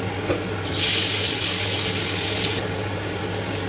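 Cubed raw potatoes going into hot oil in an iron kadai, a loud sizzling hiss that starts about a second in and cuts off sharply just under two seconds later.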